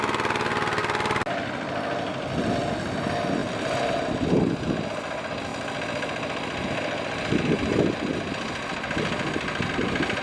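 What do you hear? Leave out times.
Kubota RT120 single-cylinder diesel of a two-wheel walking tractor running under load while pulling a loaded trailer through mud.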